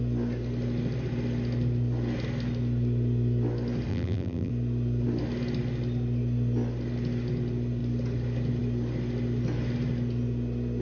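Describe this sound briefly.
Industrial straight-stitch sewing machine topstitching along a ruffle seam on cotton fabric, stitching in several short runs with brief pauses, over the steady hum of its electric motor.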